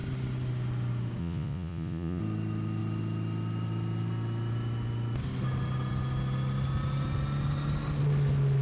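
2024 Kawasaki Z900RS Cafe's inline-four engine running steadily under way, played back sped up. The engine note shifts in pitch, jumps once partway through, and is a little louder near the end.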